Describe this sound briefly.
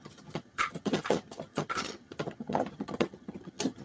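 Wooden shipping crate being taken apart by hand: a long run of irregular knocks, thumps and scrapes as its slats and panels are pried and peeled off.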